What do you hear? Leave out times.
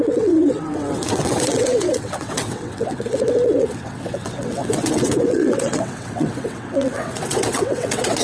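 Domestic tumbler pigeons cooing.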